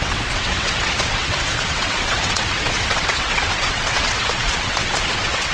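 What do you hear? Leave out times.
Steady rain falling on leaves: an even hiss of many drops, with scattered single drops landing closer and louder.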